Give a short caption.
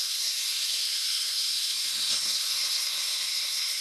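Porter-Cable 7 1/4-inch circular saw with a diamond blade cutting a granite slab, water fed to the blade: a steady high grinding hiss over the motor's whine.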